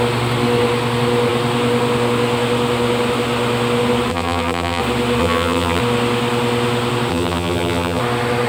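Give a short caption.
Steady mechanical hum.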